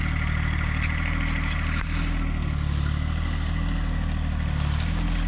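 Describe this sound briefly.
Engine of a green John Deere Gator–type utility vehicle running steadily under load as it drags a log uphill on a tow strap.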